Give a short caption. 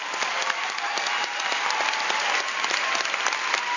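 Large audience applauding steadily, with some voices calling out over the clapping.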